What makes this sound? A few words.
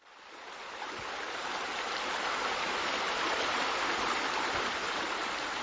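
water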